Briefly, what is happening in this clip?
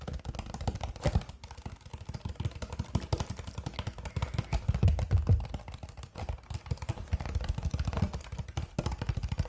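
Clear plastic water bottle squeezed and twisted in the hands right up close, giving a continuous dense crackling of the ridged plastic with low handling thumps mixed in.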